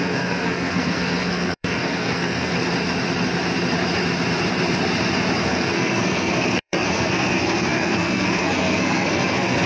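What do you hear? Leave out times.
Iseki HC80 combine harvester running steadily while it cuts and threshes rice.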